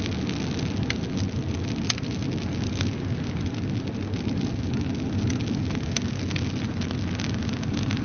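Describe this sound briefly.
Wood fire burning in a stove: a steady low rush with scattered small crackles and pops throughout, and one sharper pop late on.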